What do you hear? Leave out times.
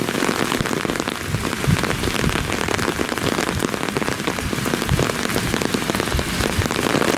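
Steady rain falling on surfaces nearby, a constant hiss dense with the sharp taps of single drops.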